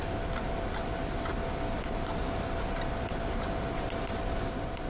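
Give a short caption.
Steady low room hum with a faint constant tone, broken by scattered single clicks from a laptop being used.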